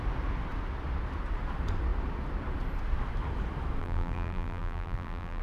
Binckhorst, Laak, The Netherlands - Saturday harbour ambience
A "quiet" saturday in the harbour.
Binaural recording (dpa4060 into fostex FR2-LE).
Binckhorst Mapping Project.